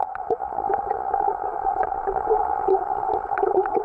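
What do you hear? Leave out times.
Pool pump hum carried through the water and recorded underwater: a steady drone with faint gurgling and scattered small knocks.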